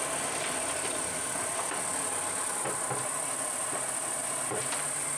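Steady hiss of night-time ambience with a few scattered faint clicks; no thunder is heard despite the lightning.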